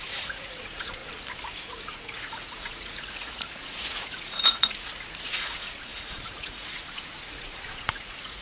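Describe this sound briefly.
Shallow stream trickling over rocks, with scattered light clicks and a few brief glassy clinks from a codd bottle being handled.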